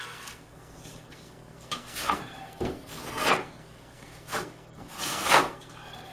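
A hand tool scraping and smoothing wet joint compound over a plaster wall patch in a series of short strokes, about one a second from about one and a half seconds in.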